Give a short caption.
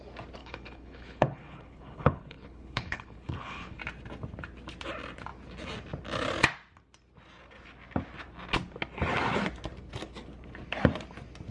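Kitchen containers being handled: a screw lid worked off a tin canister and a foil bag rustling, with repeated sharp clicks, knocks and scrapes.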